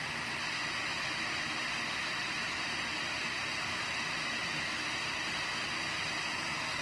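Shop vacuum running steadily: an even, unbroken motor whine and rush of air.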